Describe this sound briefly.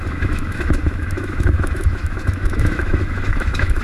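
Dirt bike engine running under throttle over rough ground, with heavy wind buffeting on the helmet-mounted mic.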